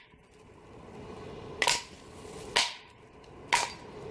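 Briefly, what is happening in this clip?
Dry dead lower branches of conifers cracking and snapping as they are broken off the trunks.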